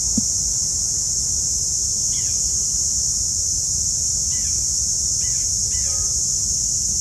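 Steady high-pitched drone of insects, with a few short falling bird chirps in the second half.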